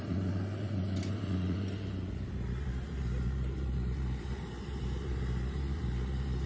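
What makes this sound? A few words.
motor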